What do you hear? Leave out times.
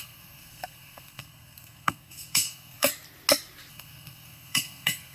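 A broad-bladed knife chopping at a green bamboo stick held on a wooden log, making sharp separate chops.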